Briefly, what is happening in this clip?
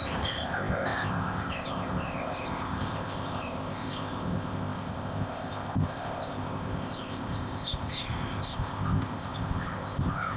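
Birds calling outdoors in a steady background hush.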